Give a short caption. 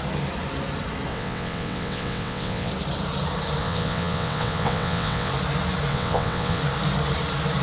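Sliced onions and ginger-garlic paste sizzling steadily in hot oil in a wok as they are sautéed, stirred with a wooden spatula.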